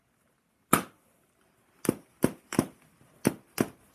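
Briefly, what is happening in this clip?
Latex party balloons being burst one after another.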